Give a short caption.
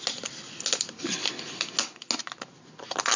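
Handling noise: a scatter of sharp clicks, taps and rustles as small clear plastic glitter pots are moved and swapped, with quiet stretches between.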